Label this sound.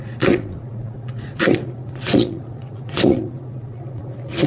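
knife chopping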